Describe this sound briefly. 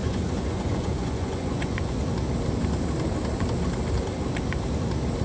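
Small sun-powered model steam engine running on steam from a beer-bottle boiler, with a steady hiss of escaping steam. The engine leaks steam at a poor seal and is losing compression.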